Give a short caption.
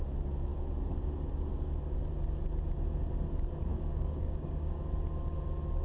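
Car engine and road noise heard from inside the cabin while driving on a wet road: a steady low rumble.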